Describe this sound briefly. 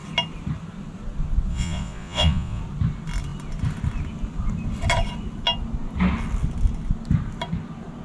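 Scattered light metal clicks and taps as needle-nose pliers work a small plug back into the fill hole of an engine hoist's steel hydraulic cylinder.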